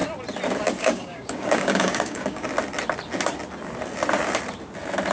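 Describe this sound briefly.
Indistinct chatter of onlookers throughout, with irregular scraping and knocking as a Clydesdale colt rubs its rump against a fence rail to scratch an itch.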